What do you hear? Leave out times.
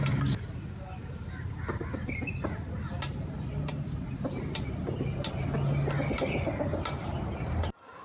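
Hens clucking while pecking feed from a stainless steel bowl, their beaks clicking sharply against the metal.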